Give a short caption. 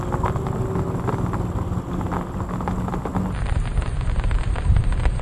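Light rain pattering: a steady, dense crackle of small drops.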